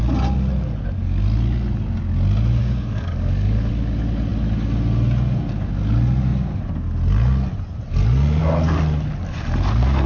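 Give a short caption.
A 4x4 SUV engine revs up and down repeatedly as the vehicle crawls at low speed over an off-road trail obstacle, with scattered sharp clicks and knocks.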